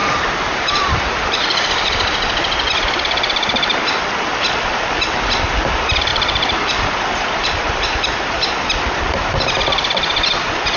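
Strong wind buffeting the microphone as a steady low rumble. Several short bouts of rapid, high rattling bird trills come through it.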